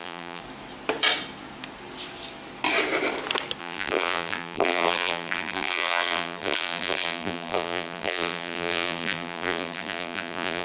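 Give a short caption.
Kitchen knife chopping a bunch of fresh herbs on a wooden cutting board.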